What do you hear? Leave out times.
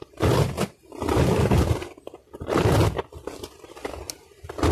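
Several short bursts of rustling, crinkling noise from handling close to the microphone, as a hand moves a sprouted avocado pit and brushes the leaves of an avocado seedling.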